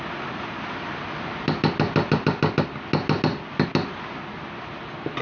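Metal spoon tapped against a mixing bowl to knock coconut flour off it: a quick run of about a dozen sharp clinks, roughly six a second with two short breaks, then two faint taps near the end. A steady hiss runs underneath.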